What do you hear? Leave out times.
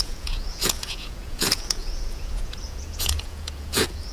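A flint fire-striker being struck over and over to throw sparks onto a tinder bundle while lighting a fire.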